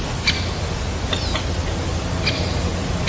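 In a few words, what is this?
woodpecker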